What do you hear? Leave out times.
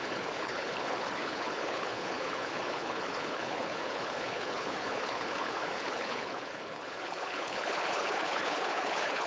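River water rushing over and around boulders.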